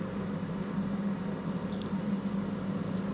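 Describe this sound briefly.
Steady low hum of a small running motor or fan.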